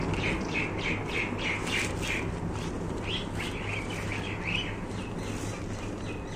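Bird chirping in a quick run of short repeated notes, about four a second, then a second, more varied run a little later, over a low steady hum.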